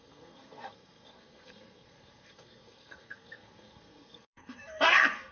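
Crickets chirping faintly and steadily in the night, in an even repeating pulse. Near the end, after a sudden cut, a loud cry breaks in.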